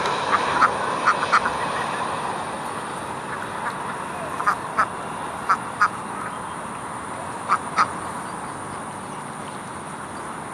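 Jet engines of an Airbus A319 on final approach, a steady rush that slowly fades as the airliner flies away. Over it come short calls, mostly in pairs, quack-like and repeated every second or two.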